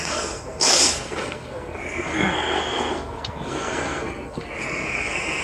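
A person breathing close to the microphone, with one loud, short breath noise about half a second in.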